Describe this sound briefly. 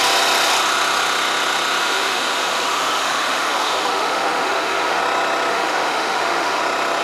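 Engine of a pesticide spraying machine running at a steady speed, a constant hum with a hiss above it.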